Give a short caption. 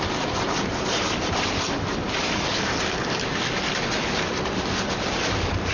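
A piece of paper kitchen towel rubbed and crumpled between the fingers: an irregular run of dry rustling and scuffing.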